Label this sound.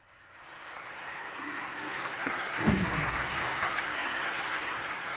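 crowd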